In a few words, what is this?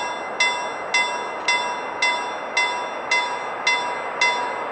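crossing bell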